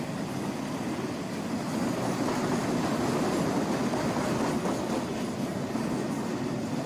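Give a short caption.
Diesel container freight train approaching and passing.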